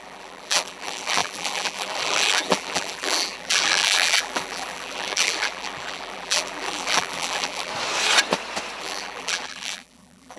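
Shovels scraping and digging into snow in irregular strokes, stopping abruptly about nine and a half seconds in.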